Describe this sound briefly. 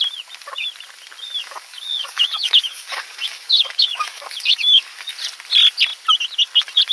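A flock of young chickens peeping and chirping: a dense, continuous chorus of short high calls.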